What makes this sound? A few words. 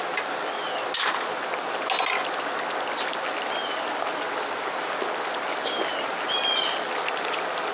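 pot stirring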